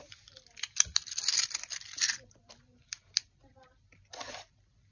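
Plastic fidget pad being fiddled with: a few sharp clicks of its buttons and switch at irregular intervals, with brief rasping stretches from its moving parts, the longest about a second in.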